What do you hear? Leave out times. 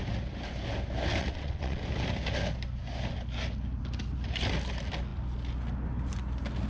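Crackling of corrugated plastic drain pipe being uncoiled and handled, with footsteps crunching on crushed rock, over a steady engine hum.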